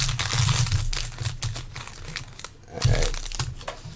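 Foil trading-card pack torn open and crinkled by hand: a quick run of crackles that thins out after about two and a half seconds. A single sharp tap about three seconds in.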